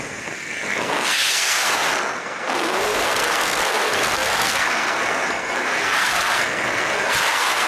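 Freefall wind rushing over a skydiving camera's microphone, a loud steady rush that swells sharply about a second in as the jumpers leave the aircraft door and pick up speed.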